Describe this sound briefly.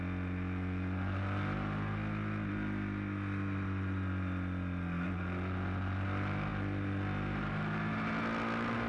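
KTM 1190 Adventure S's V-twin engine heard from on board the moving motorcycle, revs repeatedly climbing and falling with sudden drops in pitch several times, over steady wind noise.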